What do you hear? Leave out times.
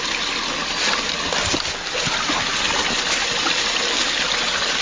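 A small rocky creek trickling over stones, a steady watery hiss, with a few brief clicks or knocks along the way.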